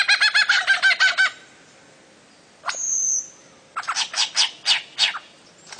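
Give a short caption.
Birds chirping and calling in quick series of short notes, some sweeping in pitch.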